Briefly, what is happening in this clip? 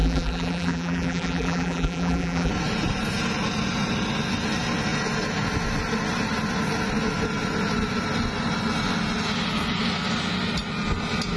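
LiuGong ZL50CN wheel loader's diesel engine running loud and steady as the loader pushes dirt.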